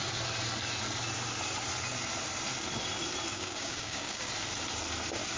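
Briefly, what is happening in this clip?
Fish curry gravy bubbling at the boil in a clay pot, a steady faint hiss, with a few soft knocks as pieces of carp are put into it.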